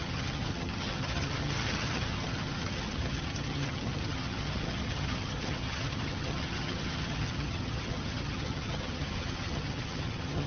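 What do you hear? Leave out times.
Heavy rain hitting a moving car, heard from inside the cabin, over a steady low rumble of tyres on the wet road and the engine.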